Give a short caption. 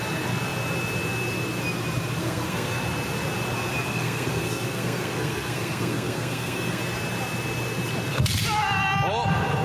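Kendo bout.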